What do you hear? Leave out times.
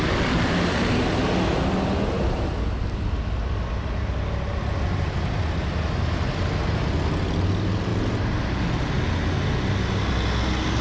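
Heavy diesel trucks, a dump truck and a loaded log truck, passing on a city street with engines running under load, over steady traffic noise.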